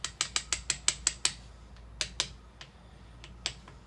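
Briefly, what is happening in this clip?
Metal-lathe mechanism clicking as the carriage is wound along against a dial indicator.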